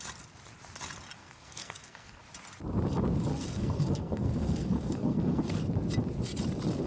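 Shovel digging and scraping through soil and pine-needle litter in a run of short, repeated strokes. About two and a half seconds in, a loud, steady rumble of wind on the microphone sets in suddenly and lasts to the end.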